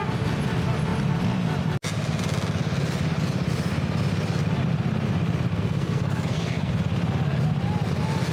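Many dirt bike and ATV engines running together, a steady rapid engine drone with some revving, with crowd voices mixed in. The sound breaks off for an instant near two seconds in.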